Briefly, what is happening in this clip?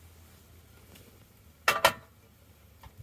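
Chef's knife chopping a raw potato into cubes on a hard plastic surface: a long run of irregular sharp knocks and blade scrapes.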